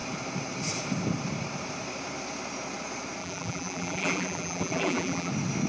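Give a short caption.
Steady low rumble and hiss.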